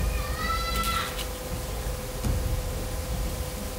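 A single high-pitched, drawn-out cry about a second long, its pitch rising slightly, heard at the start over a faint steady hum.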